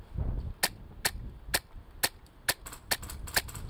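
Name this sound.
airsoft gun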